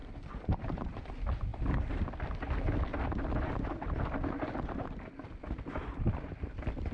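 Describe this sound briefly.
Mountain bike riding down a rocky, rooty dirt trail, heard through a GoPro: tyres rolling and bumping over rock and roots, with many short knocks and wind rumbling on the microphone.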